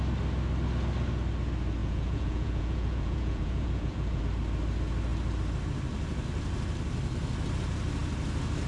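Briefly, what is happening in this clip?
A motor vehicle's engine running steadily, with a deep hum.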